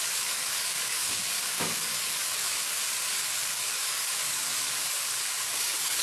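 Chicken pieces sizzling in hot oil in an aluminium pot, a steady hiss, with a single light knock about one and a half seconds in. Near the end a wooden spatula starts scraping and stirring the chicken.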